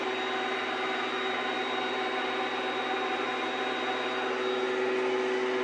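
Shop vac running steadily with a constant whine over a rushing hiss, sucking engine oil out through a hose.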